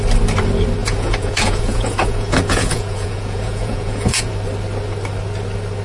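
A few sharp clicks and light knocks of small parts being handled, the loudest about four seconds in, over the steady low hum of a running room fan.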